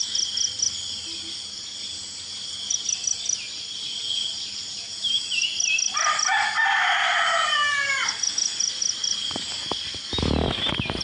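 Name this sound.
rooster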